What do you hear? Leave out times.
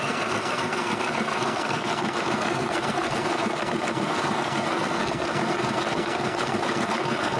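Small motor-driven sewing machine running steadily as it stitches through fabric: a fast whir with the rapid clatter of the needle.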